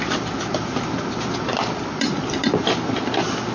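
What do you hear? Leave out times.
Handling noise.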